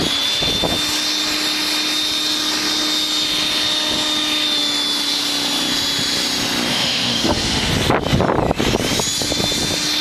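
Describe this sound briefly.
WEN 5662 18-inch, 13.5-amp electric snow thrower running with a steady whine.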